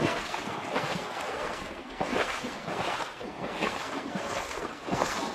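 Shallow river water splashing and sloshing in irregular surges, roughly two a second.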